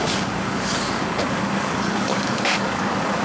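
A BMW Z3 idling with a steady low hum, with two brief taps a little past halfway.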